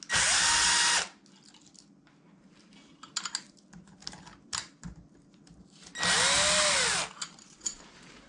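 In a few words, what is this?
cordless drill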